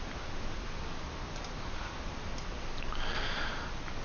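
A few faint computer mouse clicks over a steady low hum of background noise.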